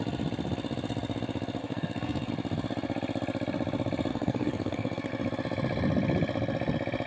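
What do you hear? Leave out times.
Single-cylinder diesel engine of a two-wheel walking tractor running steadily under load as it pulls its cage wheels through a flooded rice paddy.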